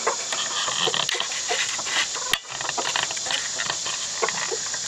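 Hens scratching and pecking at dirt and litter: an irregular patter of small scuffs and clicks, with a sharper click about a second in and a louder one about two and a half seconds in. A steady high insect drone runs behind.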